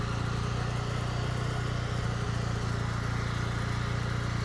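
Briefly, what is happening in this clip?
Portable generator's small engine running steadily at constant speed, a low even hum.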